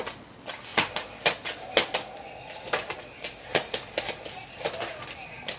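A tarot deck being shuffled by hand, with soft, irregular clicks and slaps of cards, roughly two a second.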